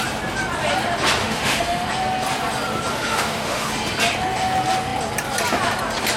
L'Aquila, Piazza d'Armi - 2017-05-22 03-Mercato pzza d'Armi